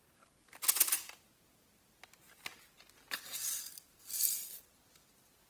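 A plastic toy makeup compact handled and opened, with a few sharp clicks, and three bursts of rustling as pink glitter flakes are tipped out onto loose sequins and glitter in a glass dish.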